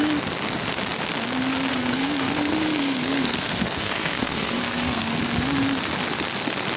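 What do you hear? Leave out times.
Steady rushing noise of heavy rain and a muddy flash-flood torrent.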